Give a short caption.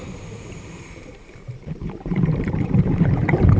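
Scuba diver breathing through a regulator.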